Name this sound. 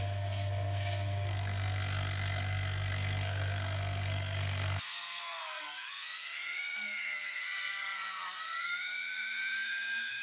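bench grinder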